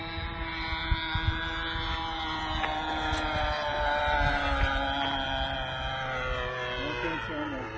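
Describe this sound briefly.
O.S. Max .50 two-stroke glow engine of a radio-controlled Extra 300S model plane in flight: a steady buzzing drone whose pitch slowly falls and rises several times as the plane flies its passes, over a low rumble.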